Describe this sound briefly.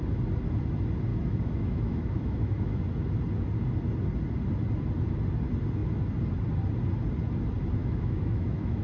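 Steady low roar inside the cabin of a Boeing 737-800: its CFM56-7B engines and the rush of air, with faint steady high tones above it.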